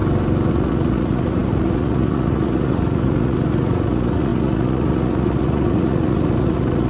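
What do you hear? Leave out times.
Small outboard motor of a wooden river boat running steadily under way, with a steady drone.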